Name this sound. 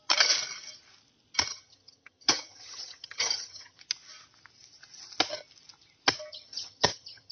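chopping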